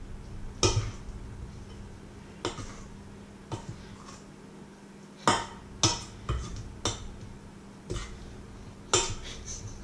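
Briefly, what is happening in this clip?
A metal spoon clinking and scraping against a stainless steel mixing bowl while stirring, in irregular sharp clinks, some ringing briefly, over a steady low hum.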